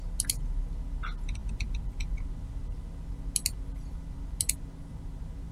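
Computer mouse clicking a few times, faint and sharp, over a low steady background hum.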